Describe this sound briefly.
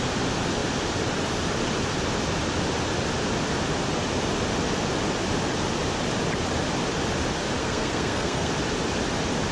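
Fast-flowing river water rushing steadily in a full, even roar around a camera held right at the water's surface.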